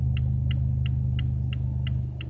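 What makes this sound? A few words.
turn signal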